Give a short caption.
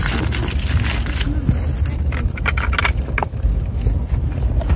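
Water running from an outdoor spigot and splashing over a drill's mixing paddle as it is rinsed clean.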